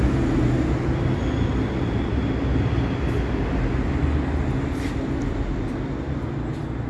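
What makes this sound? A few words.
machinery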